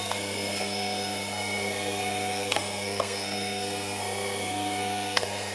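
Bosch stand mixer running at a steady speed, its whisk beating cake batter, with a few light clicks scattered through.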